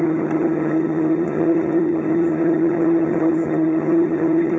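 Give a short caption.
Airbus A320 engines idling, heard inside the cabin while the airliner taxis: a steady hum and rush with one constant droning tone throughout.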